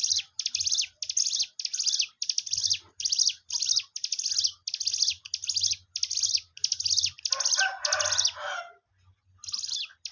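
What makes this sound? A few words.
songbird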